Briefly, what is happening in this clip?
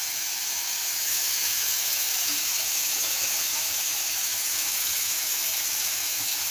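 Fish frying in hot oil in a kadai.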